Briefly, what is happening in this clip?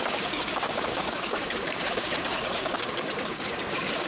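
Hot oil sizzling and bubbling steadily as food deep-fries in a pot.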